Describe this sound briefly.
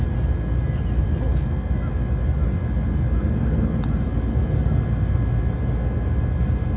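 Open-air ambience on a golf green.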